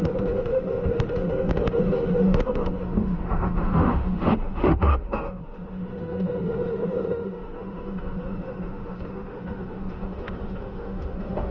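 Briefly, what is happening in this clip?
Muffled underwater sound: a steady drone of a boat motor carried through the water.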